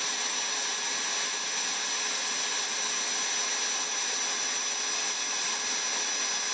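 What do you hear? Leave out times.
Electric drill running steadily at speed, spinning a cork fishing-float body while fine sandpaper is held against it to sand it smooth. A continuous high whine.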